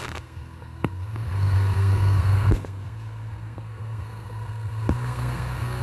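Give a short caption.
Aerial firework shells bursting overhead.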